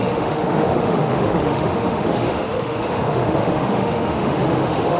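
Steady road and tyre noise of a car cruising at freeway speed, heard from inside the cabin.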